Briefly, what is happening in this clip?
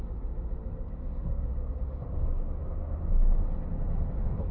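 Scania S650's V8 diesel engine running while the truck is driven, heard from inside the cab, with a couple of thumps.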